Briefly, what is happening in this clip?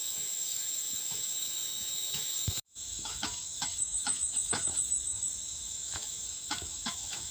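Insects chirring steadily at a high pitch.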